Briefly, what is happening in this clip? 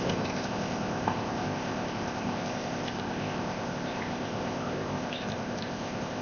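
Broth being pressed and stirred through a fine-mesh metal strainer with a silicone spoon, liquid sloshing and dripping into the stainless pot below, with a couple of faint ticks of the spoon against the mesh. A steady low hum runs underneath.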